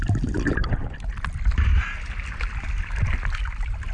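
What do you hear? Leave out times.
Underwater camera audio during a spearfishing dive with a speared diamond trevally on the shaft: water sloshing and gurgling, with scattered knocks and clicks.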